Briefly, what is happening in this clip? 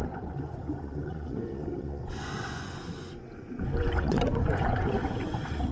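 Scuba diver breathing through a regulator underwater.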